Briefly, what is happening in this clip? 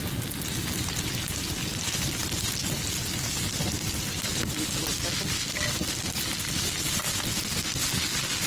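Food sizzling as it grills over a fire: a steady hiss broken by a few sharp, scattered pops.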